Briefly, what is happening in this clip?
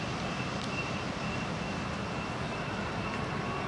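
Steady low rumble of city traffic and urban background noise.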